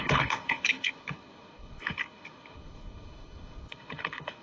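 Typing on a computer keyboard: a quick run of key clicks in the first second, then a few scattered keystrokes.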